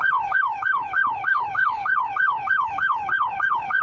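Police car siren: a slow falling wail that switches a little way in to a fast yelp of rapid up-and-down sweeps, about three a second, then turns back into a rising wail at the very end.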